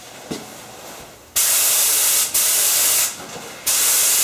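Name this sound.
spray gun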